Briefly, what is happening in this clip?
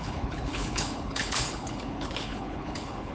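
Irregular clicks and knocks of parts of a Ricoh MP C306 multifunction printer being handled during disassembly, over a steady low hum.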